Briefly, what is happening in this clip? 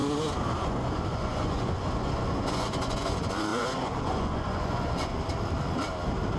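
Honda CR250R single-cylinder two-stroke motocross engine under way, heard from on the bike.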